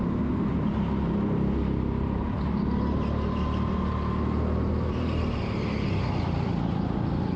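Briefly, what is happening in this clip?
Go-kart heard from the driver's seat at racing speed, its motor running continuously and rising and falling in pitch as the kart speeds up and slows for the corners, with brief higher-pitched flare-ups several times.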